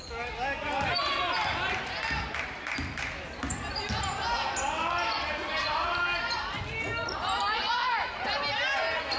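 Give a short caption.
Basketball game sounds on a hardwood gym floor: a basketball bouncing, sneakers squeaking in short rising and falling chirps, and players and spectators calling out.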